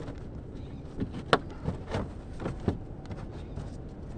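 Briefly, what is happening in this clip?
Plastic wheel-arch liner being pushed and knocked back into place by hand behind a front brake caliper: scattered sharp plastic clicks and knocks.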